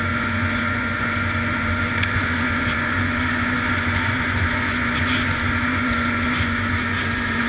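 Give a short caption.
Snowmobile engine running steadily at speed.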